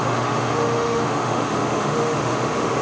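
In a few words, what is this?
drill press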